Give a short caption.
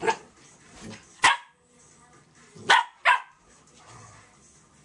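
Dog barking in play: about a dozen short, sharp barks, singly and in quick runs.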